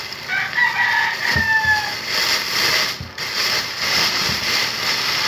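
Clear plastic wrapping bag crinkling and rustling in repeated swells as it is pulled open by hand. A rooster crows once in the background about half a second in, a single drawn-out call that falls slightly in pitch.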